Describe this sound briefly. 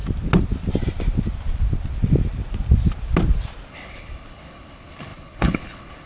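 Long-handled axe chopping into a large timber round.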